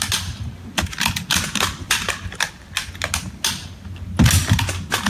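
Toy guns firing: an irregular run of sharp snapping clicks, with a thicker burst about four seconds in.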